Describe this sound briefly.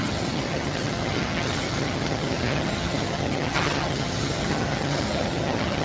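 Steady, loud din of crab-processing-line machinery, conveyors and a rotating perforated stainless drum, with faint steady machine tones and occasional sharp clatters.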